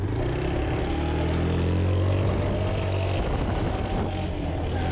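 A vehicle engine running with a steady low hum, its pitch climbing gradually over a few seconds as it speeds up.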